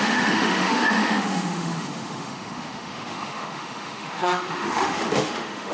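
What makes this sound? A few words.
truck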